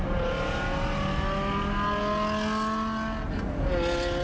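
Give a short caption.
BMW M5 E60's V10 with an Eisenmann exhaust accelerating hard.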